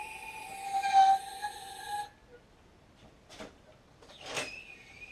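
High-pitched metallic squeal for nearly three seconds as parts are worked on a VR6 engine hanging from an engine hoist, then a few light clicks and knocks.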